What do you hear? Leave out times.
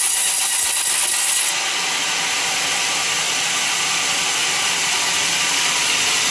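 Homemade band sawmill cutting through an old coconut log, a steady machine-and-blade noise with a fast ripple.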